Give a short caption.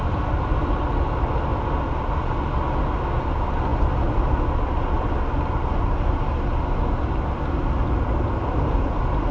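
A car driving on the interstate: a steady low rumble of road and tyre noise, with no sharp events.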